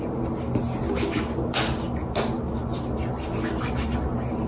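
Hands rubbing hand lotion together, with faint wet swishing and a sharp smack of the palms nearly two seconds in, then a smaller one about half a second later.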